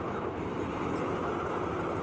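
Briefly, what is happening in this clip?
Alsthom diesel-electric locomotive of the State Railway of Thailand, no. 4146, running steadily as it moves slowly past, with a dense engine rumble.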